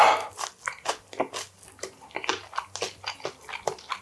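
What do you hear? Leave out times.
Close-miked eating sounds of a man chewing steamed and braised stingray with rice: a dense run of short wet clicks and crunches, with a few louder bites.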